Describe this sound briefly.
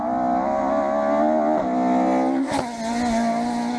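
Rally car engines revving hard along a stage, the pitch climbing and dropping as the drivers change gear and lift off the throttle, with quick up-and-down revving in places.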